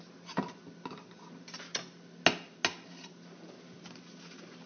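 Sharp clicks and knocks of a utensil against a plastic cup of egg dye and the egg in it, about five in the first three seconds, the loudest about two and a half seconds in, as an egg is dipped and handled in the dye. A faint steady low hum runs underneath.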